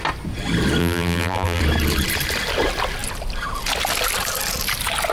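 Water splashing as a hooked bass is reeled up to the side of a john boat, with a few light knocks.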